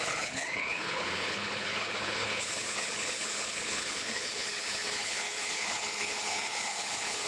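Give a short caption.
Scotchman CPO 315 HFA-CNC automatic circular cold saw with a 12.5-inch, 160-tooth blade at about 150 RPM, cutting through 2-inch mild steel tubing: a loud, steady cutting noise over the hum of the running saw.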